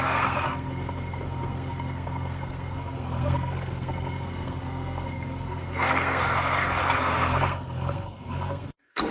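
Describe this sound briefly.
Engine sound laid over toy tractors.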